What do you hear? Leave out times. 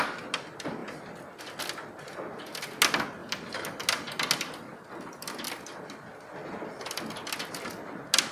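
Hailstones striking brick paving and nearby objects: a dense, irregular run of sharp clicks and clacks over a steady hiss.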